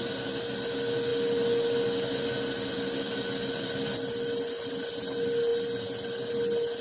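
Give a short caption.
CNC lathe running at about 400 RPM, turning a nylon bar with a carbide insert that peels off long continuous ribbon chips.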